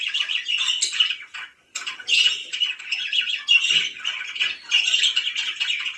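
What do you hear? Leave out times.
Several pet budgerigars chattering and chirping together in a continuous, dense warble.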